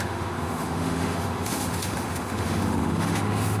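A steady low mechanical hum, like a motor running in the background, with a few light clicks and rustles from handling things by the dug pit.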